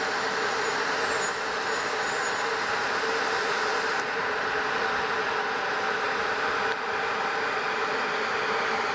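Electric locomotive approaching slowly along a station track: a steady, loud hum from its blowers and running gear, with a steady low tone held throughout.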